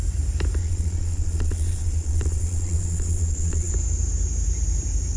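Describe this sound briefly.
Waterside outdoor ambience: a steady low rumble under a steady high-pitched hum of insects.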